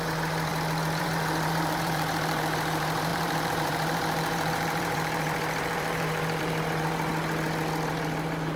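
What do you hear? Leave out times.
Mack Econodyne diesel engine of a dump truck idling steadily, a constant low hum.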